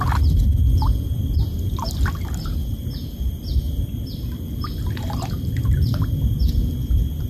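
A bird repeating a short high call about twice a second, with other chirps and a steady high insect whine, over a low rumble of water and wind.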